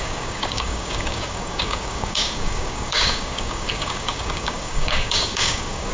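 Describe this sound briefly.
Typing on a computer keyboard: scattered keystrokes in short irregular runs.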